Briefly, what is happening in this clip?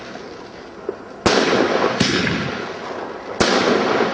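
Weco 'Cogan' fireworks battery (cake) firing shot after shot.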